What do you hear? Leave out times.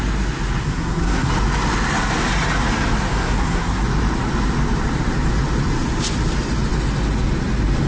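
A car driving in city traffic, heard from inside the cabin: a steady low rumble of engine and road noise.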